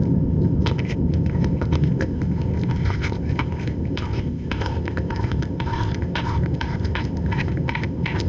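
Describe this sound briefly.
Domestic cat chewing and crunching dry kibble from a dish, in many quick irregular crisp clicks, with a spoon now and then scraping in the dish. A steady low hum lies underneath.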